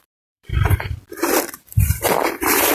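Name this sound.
footsteps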